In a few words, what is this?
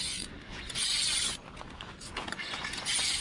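fishing reel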